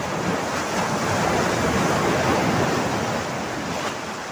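Small sea waves washing ashore: a soft rush of surf that swells and then fades away near the end.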